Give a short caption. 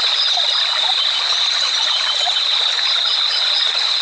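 Rainforest nature recording: a dense chorus of calling frogs, a steady high pulsing trill with many scattered chirps over a soft hiss.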